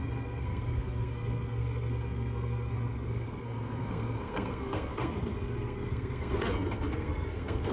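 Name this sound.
garbage truck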